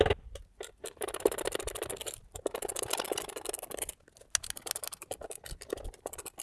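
Screwdriver backing out the screws of a small plate on a plastic intake manifold: rapid clicking and scraping of the driver and screws, with scattered single clicks in the last few seconds.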